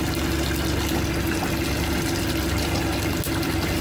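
Steady trickle of running water over a low, even mechanical hum, with one sharp click about three and a half seconds in.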